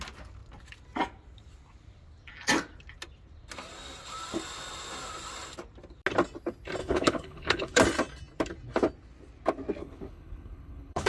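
Cordless drill-driver running steadily for about two seconds, driving screws at a parking heater's mounting, with sharp knocks and clatter of tools and parts before and after.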